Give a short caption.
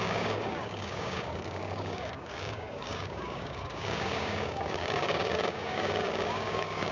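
Several demolition derby cars' engines running together in the arena, loud and steady, with the noise of a crowd behind.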